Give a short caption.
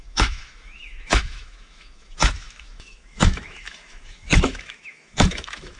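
Firewood being chopped by hand.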